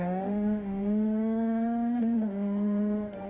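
Small hatchback race car's engine held at high, steady revs as it drives through a cone slalom. The pitch dips a little about two seconds in and wavers again near the end.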